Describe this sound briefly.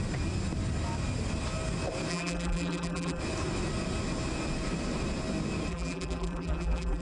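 Steady loud rumble of an airliner at the gate, heard from the aircraft door and jet bridge, strongest in the low range.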